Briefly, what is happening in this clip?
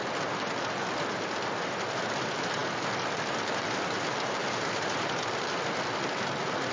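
Steady rain falling on a tin roof, an even, unbroken patter.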